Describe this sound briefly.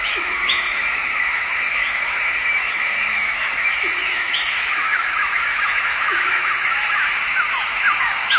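Forest bird chorus.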